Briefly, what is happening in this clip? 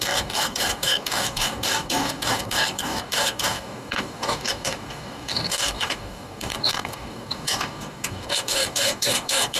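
Hand work on the steel of an axe head cut from a motorcycle brake disc.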